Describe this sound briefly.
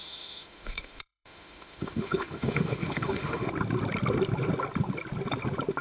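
Underwater water noise heard through a camera held below the surface: a dense crackling wash that swells and dies down in stretches.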